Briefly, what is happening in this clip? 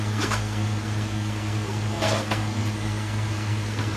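A steady low electric hum from a running fan motor.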